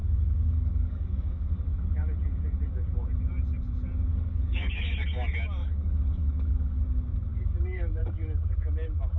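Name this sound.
fire truck engine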